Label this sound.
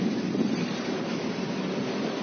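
wind noise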